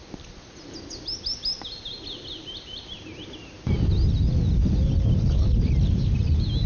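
A small songbird sings a quick run of notes that falls in pitch. About halfway through, a loud low rumble cuts in abruptly, with more bird notes above it and a couple of clicks near the end.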